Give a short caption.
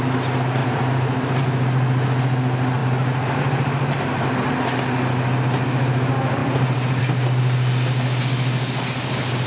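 Class 55 Deltic diesel locomotive 55022 pulling away with its train, its twin Napier Deltic two-stroke engines running under power in a loud, steady low drone, with occasional clicks as the coaches roll past.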